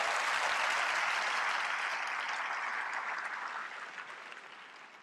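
Audience applauding, loudest at first and gradually dying away toward the end.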